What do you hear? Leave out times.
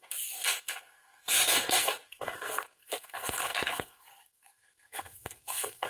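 Sliding paper trimmer cutting a sheet of white cardstock.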